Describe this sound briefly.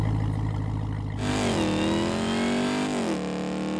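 Supercharged 6.2-litre V8 of a RAM 1500 TRX through a Borla ATAK cat-back exhaust.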